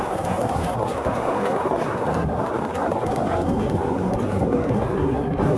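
Steady rolling noise of a husky-drawn rig running over a gravel road, with wind on the microphone.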